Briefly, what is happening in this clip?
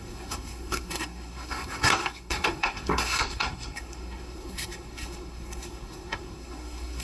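Kitchen prep sounds: a few knocks as a glass jar, a yogurt tub and an apple are set down on the counter.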